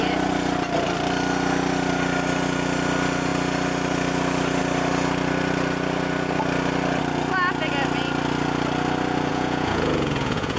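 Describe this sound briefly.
A small petrol engine running loudly at a steady speed.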